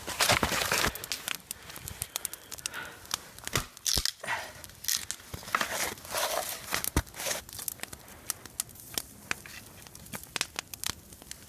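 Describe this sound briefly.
Fiskars hatchet chopping and splitting small branches into kindling on a log: irregular sharp knocks, a few strokes at a time, with wood tearing apart and rustling between strokes.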